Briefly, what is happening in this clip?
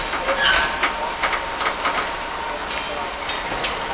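Freight train of open wagons rolling slowly during shunting.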